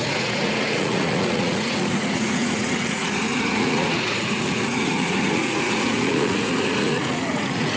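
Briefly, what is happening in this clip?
Engines of several demolition-derby cars running and revving at once, their pitch rising and falling throughout.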